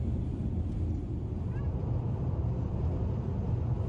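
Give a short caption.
Steady low rumble of tyres and engine heard from inside a vehicle cruising at highway speed.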